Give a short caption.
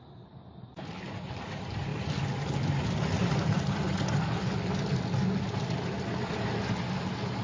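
LEGO trains running on plastic track: a steady electric-motor hum and wheel rumble, with light clicks from the track joints.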